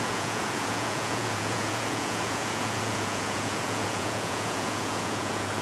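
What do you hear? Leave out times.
River Clyde rapids rushing.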